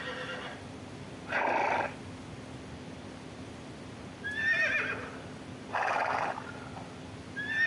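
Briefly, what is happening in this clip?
A horse whinnying.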